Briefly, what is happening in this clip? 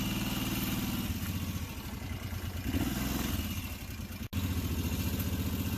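Kawasaki Brute Force 750 ATV's V-twin engine running as the quad is ridden.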